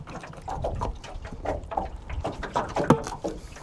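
Knife cutting through a ballyhoo on a plastic bucket lid: a run of short, irregular scraping strokes, with one sharper knock about three seconds in.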